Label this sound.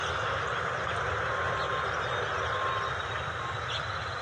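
reversing alarm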